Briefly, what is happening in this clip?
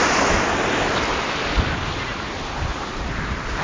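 Small Mediterranean waves breaking and washing up a sandy shore.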